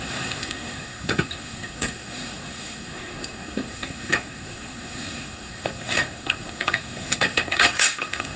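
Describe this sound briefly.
Parts of a Dyson V7 Motorhead cordless stick vacuum being handled and fitted together.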